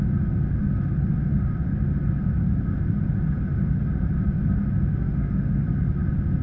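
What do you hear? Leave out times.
Airbus A319 cabin noise while taxiing, heard from a window seat: a steady low rumble of the engines at idle with a faint steady whine over it.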